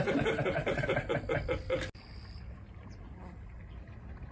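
A man's voice for about two seconds that cuts off suddenly, followed by a faint, steady outdoor background.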